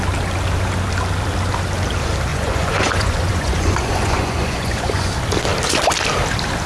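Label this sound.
footsteps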